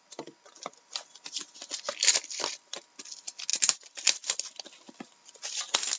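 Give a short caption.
A sealed trading card box being opened by hand.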